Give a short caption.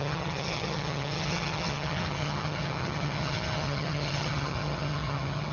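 Airbus A319 jet engines running at low taxi power as the airliner rolls on the runway.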